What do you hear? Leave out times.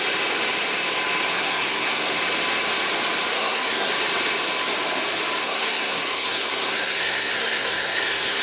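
Antonov An-225 Mriya's six turbofan engines running as the aircraft taxis past at close range.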